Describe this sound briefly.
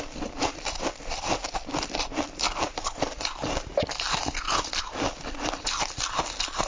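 Packed freezer frost crunching as it is bitten off a clump and chewed: a dense, continuous run of many small crunches.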